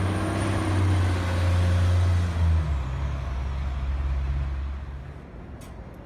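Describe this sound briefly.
MBTA transit bus engines.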